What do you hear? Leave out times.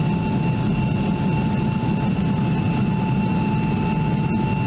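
Jet airliner cabin noise at a window seat over the wing, with the flaps extended.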